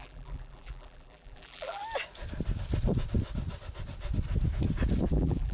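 Dog panting close to the microphone, fast short breaths that start about two seconds in and grow louder.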